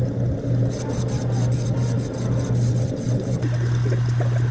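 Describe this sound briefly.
Metal lathe running with a steady low hum as a cutting tool turns a spinning metal bar.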